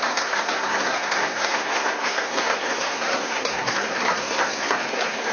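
Audience applauding, a dense and steady clapping throughout.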